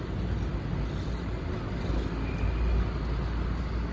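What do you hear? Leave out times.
A steady low rumble of background noise, with no distinct events.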